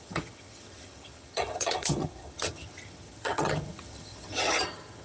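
A run of clicks and metallic knocks as a burner on a camper's gas stove is lit, ending in a brief scrape near the end.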